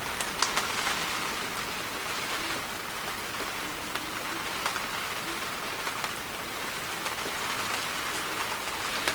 workum, het zool: marina, berth h - the city, the country & me: thunderstorm
short thunderstorm with heavy rain
the city, the country & me: july 1, 2011
Workum, The Netherlands, 1 July